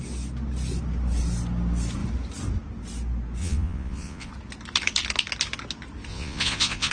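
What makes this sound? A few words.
spray paint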